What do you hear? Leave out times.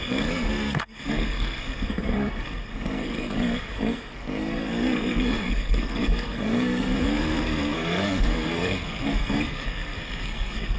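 KTM dirt bike engine revving up and down as the bike is ridden along a trail.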